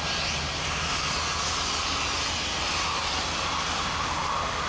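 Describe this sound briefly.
Pressure washer's engine running steadily, with a steady hiss over it.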